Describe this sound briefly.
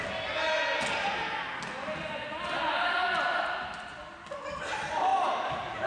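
Large inflatable exercise balls thumping as they are hit by hands and bounce on a sports-hall floor, many short knocks scattered through. Several voices shout and call out over each other.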